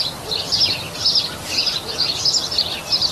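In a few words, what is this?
bird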